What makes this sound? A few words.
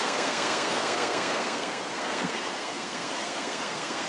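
sea waves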